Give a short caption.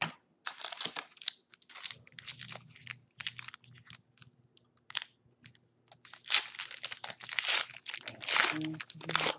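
Foil wrapper of a 2017 Panini Classics football card pack crinkling in the hands and being torn open.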